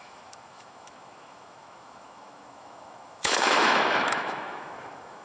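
A single 12-gauge shot from a Molot VEPR-12 semi-automatic shotgun about three and a half seconds in. The report echoes and dies away over about two seconds.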